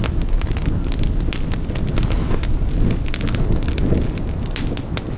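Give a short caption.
Campfire catching from a bundle of dry grass tinder under thin kindling: irregular, sharp crackling and popping of the burning grass and twigs.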